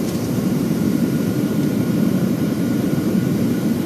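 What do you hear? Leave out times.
Steady jet airliner cabin noise in flight: an even engine and airflow roar with a few faint steady whining tones above it.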